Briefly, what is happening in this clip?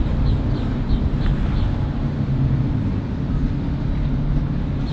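Boat engines running with a steady low hum.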